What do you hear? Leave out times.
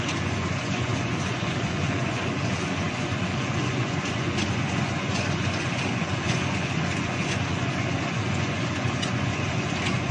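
Chicken cooking in coconut-milk sauce in a wok on a gas stove: a steady simmering sizzle with a few small pops scattered through it.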